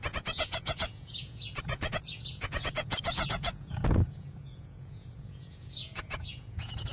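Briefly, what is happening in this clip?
Great tit nestlings begging in a nest box.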